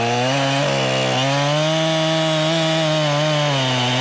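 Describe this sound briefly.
Husqvarna two-stroke chainsaw running at high revs while cutting through a red oak log.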